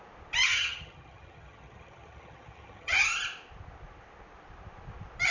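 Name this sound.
parrot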